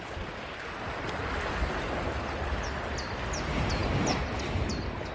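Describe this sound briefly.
Steady outdoor hiss of wind and sea.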